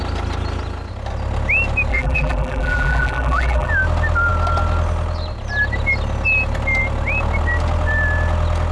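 A tractor engine running steadily, with short high whistling chirps over it. The engine stops just before the end.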